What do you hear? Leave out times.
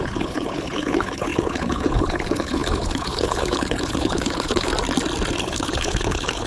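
Water running in a continuous stream from the dragon-head spout of a green cast-iron Milanese street drinking fountain (a vedovella).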